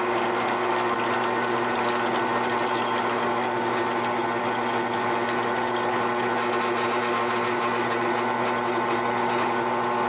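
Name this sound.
drill press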